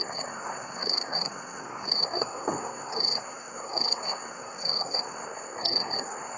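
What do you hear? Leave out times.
Night insects chirping and trilling.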